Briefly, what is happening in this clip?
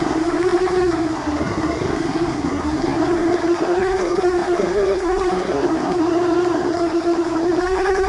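ZMR250 quadcopter's DYS 1806 brushless motors and Gemfan 5040 propellers whining loudly.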